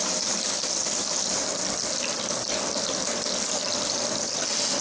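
Grilling intestines (gopchang and makchang) sizzling on a tabletop grill, a steady hiss with many small crackles of spitting fat.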